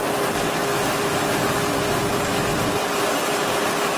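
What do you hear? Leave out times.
Combine harvester and tractor machinery running steadily during grain unloading: a constant whine over an even rush, with grain pouring from the combine's unloading auger into the trailer.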